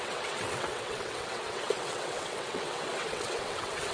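Steady rush of fast, choppy river water around a canoe heading into rapids, with one light knock about two seconds in.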